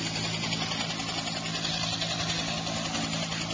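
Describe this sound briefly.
An engine running steadily at a constant pitch, a low hum under a wash of noise.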